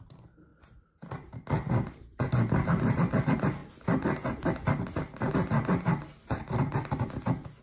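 Leatherman Surge multitool's saw blade cutting through a thin strip of wood in quick back-and-forth rasping strokes, about five a second; it cuts easily. The sawing starts about a second in and stops near the end.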